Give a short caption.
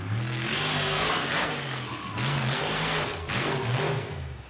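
Monster truck engine revving hard, its pitch climbing and falling over and over as the throttle is worked, with a few short dips where it backs off.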